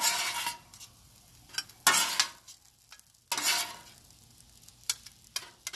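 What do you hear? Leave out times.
Two metal spatulas scraping and clanking on a flat-top griddle as fried rice is tossed and chopped, with a light sizzle between the strokes.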